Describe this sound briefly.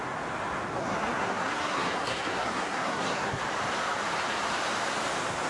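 Sea surf surging and foaming through a rocky channel among kelp, with wind buffeting the microphone.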